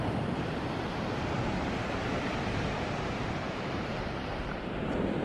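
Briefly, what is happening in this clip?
Ocean surf breaking and washing against a rocky shore, with wind on the microphone.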